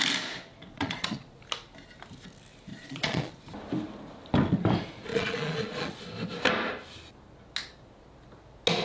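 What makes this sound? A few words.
cordless drill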